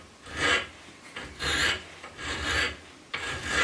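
Hand file worked across a metal piece clamped in a bench vise: four strokes, about one a second.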